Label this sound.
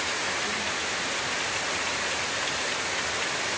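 rain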